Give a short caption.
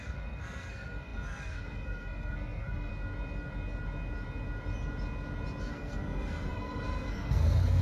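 Adelaide Metro 3000-class diesel railcar passing close.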